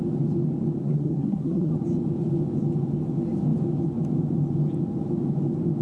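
Jet airliner cabin noise in flight: a steady low drone of engines and rushing air, heard inside the cabin at a window seat.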